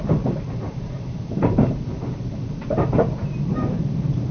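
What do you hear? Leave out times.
A JR 381 series tilting express train running, heard inside the passenger car: a steady low rumble with irregular knocks and creaks from the car as it rides the curving track.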